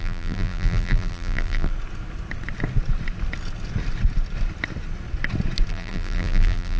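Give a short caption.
Mountain bike riding fast down a dirt singletrack: tyres rolling over dirt with a continuous low rumble, broken by frequent irregular knocks and rattles as the bike hits bumps.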